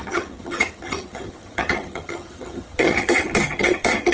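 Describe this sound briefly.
Guidescope ring adjustment screws being turned by hand to realign the guidescope, giving ratchet-like clicking.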